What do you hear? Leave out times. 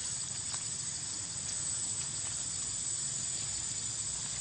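Outdoor ambience: a steady high-pitched insect drone over a low rumble, with a few faint clicks.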